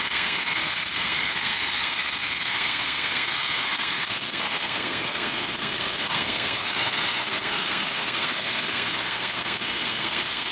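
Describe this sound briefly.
Steak sizzling in a nonstick frying pan over a butane canister stove, a steady hiss.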